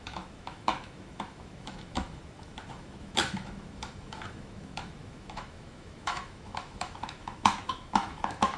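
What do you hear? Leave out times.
Scattered small clicks and ticks of a 2 mm hex driver working screws out of a DJI Phantom 2's plastic body shell, irregular.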